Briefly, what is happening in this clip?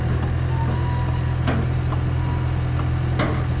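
Cat D3 bulldozer's diesel engine running steadily as the dozer is driven off the lowboy trailer.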